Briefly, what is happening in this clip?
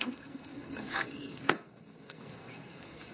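Charcoal grill's metal lid lowered and shut: a couple of light knocks.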